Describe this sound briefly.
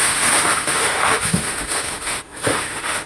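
Rustling and crinkling of metallic foil gift-wrapping paper and cardboard gift boxes being handled.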